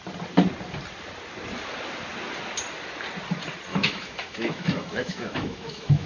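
A Great Dane's paws and claws knocking and scraping on a small boat as she climbs onto its front deck, with a sharp knock about half a second in and a run of short knocks in the second half.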